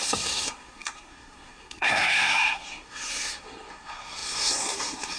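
A man breathing hard in and out through the mouth, hissing air against the burn of spicy tteokbokki; the loudest breath comes about one and a half seconds in, with softer ones before and after.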